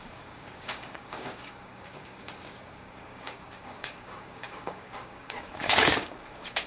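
A golden retriever's claws clicking irregularly on a wooden floor as it walks, with one short, louder rushing burst about five and a half seconds in.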